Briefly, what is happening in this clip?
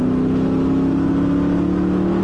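Race truck's engine heard from inside the cockpit at racing speed.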